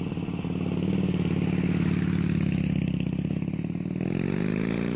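Motorcycle engine revving: it swells to its loudest about two seconds in, eases off, then the pitch climbs again near the end.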